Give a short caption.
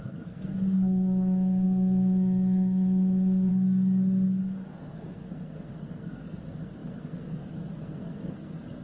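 Twin Otter turboprop engines (Pratt & Whitney PT6A-27s) heard from inside the cabin.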